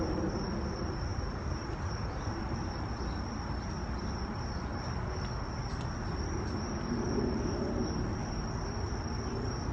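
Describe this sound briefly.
An insect trilling steadily at one high pitch, unbroken throughout, over a low steady outdoor rumble.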